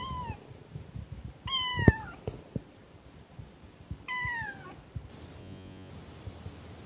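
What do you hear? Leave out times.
Very young kitten meowing over and over.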